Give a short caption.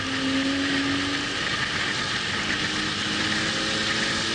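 Car driven at speed around a race track: steady engine and wind noise.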